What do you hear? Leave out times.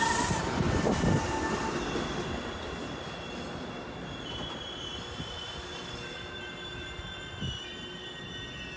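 Metra bilevel commuter train rolling past and slowing to a stop, with a few knocks from the wheels early on and a high, steady squeal from the wheels and brakes that holds as the sound of the passing cars fades away.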